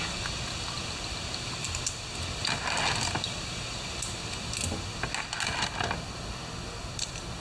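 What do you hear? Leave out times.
Irregular light clicks and taps of small metal bolts and debris, fished out of a chainsaw fuel tank, being handled and set down on a rag on a workbench.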